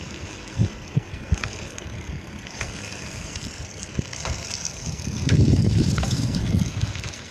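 Bicycle rolling over interlocking paving stones, the tyres giving a steady rumble with scattered rattles and clicks from the bike. The low rumble swells louder for a second or two a little past the middle.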